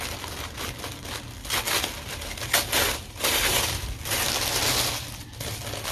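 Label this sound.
paper rustling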